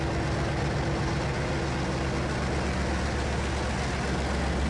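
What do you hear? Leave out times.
TRA R157 diesel-electric locomotive passing close by at low speed, its engine giving a loud, deep steady drone.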